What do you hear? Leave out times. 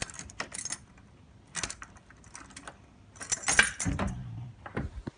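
Short bursts of light rattling and jangling, about six in all.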